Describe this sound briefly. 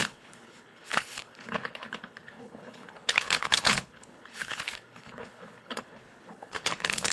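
A Star Spinner Tarot deck being shuffled by hand: repeated short bursts of cards rasping and flicking against each other.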